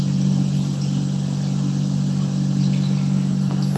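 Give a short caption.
A steady low hum made of a few close, even tones, with no change in pitch or level.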